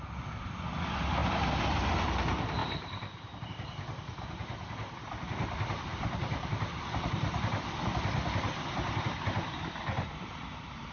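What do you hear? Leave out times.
Passenger train hauled by a diesel locomotive passing close by.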